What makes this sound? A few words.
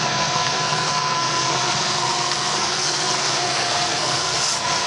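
freight train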